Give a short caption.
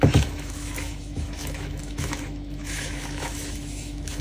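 Spatula stirring and scraping a thick, stiff cocoa cake batter around a plastic mixing bowl, with sharp knocks now and then as the spatula strikes the bowl's side.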